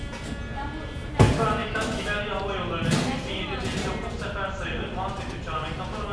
Istanbul Ataturk International Airport, security check at gate 213
Atatürk Havaalanı, Bakırköy/Istanbul Province, Turkey, 13 October